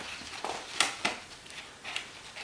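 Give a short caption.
A puppy wearing a plastic cone collar playing with a rope toy on a carpet: irregular crinkly scrapes and knocks of the plastic cone and toy.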